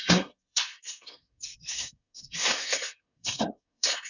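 A quick run of about eight short rustling, crinkling handling noises, with a low hum under some of them in the second half.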